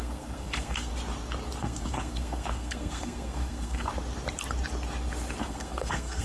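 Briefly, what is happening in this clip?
Small dog chewing: faint, irregular clicks and crunches scattered through, over a steady low hum.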